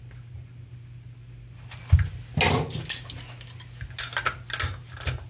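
Slip-joint pliers handled and gripping a small paintball-tank quick-connect fitting to tighten it into a metal oxygen-regulator body. A thump about one and a half seconds in and a brief scrape just after, then a run of small irregular metal clicks and clinks near the end, over a faint low hum.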